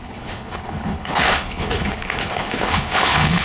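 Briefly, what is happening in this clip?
Plastic shrink wrap and card-pack wrappers crinkling and tearing as a hobby box of baseball cards is unwrapped and its packs handled, in irregular crackles.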